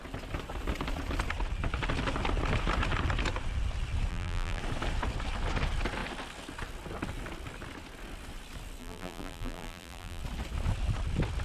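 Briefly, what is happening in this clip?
Mountain bike riding fast down a rocky track: tyres crunching over loose stones and the bike rattling and knocking, under a heavy rumble of wind buffeting the microphone.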